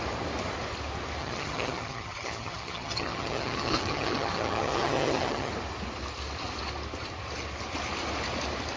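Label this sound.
sea waves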